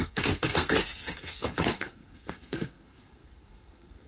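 A deck of cards being shuffled by hand: a quick run of short sharp card strokes for about two seconds, then a few more a moment later.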